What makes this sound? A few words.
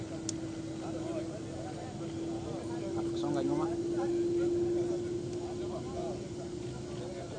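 aircraft engine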